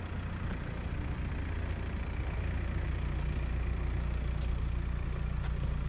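Car running steadily, a constant low engine and road rumble with no clear change in pace.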